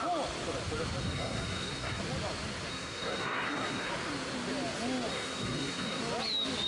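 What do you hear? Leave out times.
Indistinct voices of footballers talking on an outdoor pitch.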